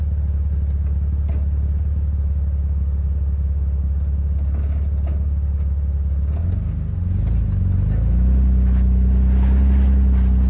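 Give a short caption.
Jeep TJ engine idling.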